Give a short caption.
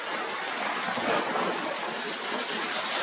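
Heavy rain pouring down steadily.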